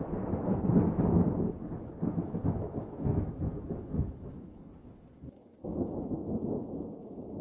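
Thunder rumbling and crackling, loudest at first and then fading over about five seconds, followed by a second roll of thunder about five and a half seconds in.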